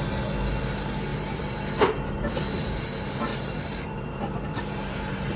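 A steady high-pitched whine that breaks off twice briefly, with a single sharp metal clink about one and a half seconds in as a steel wheel nut is set onto a brake drum hub stud.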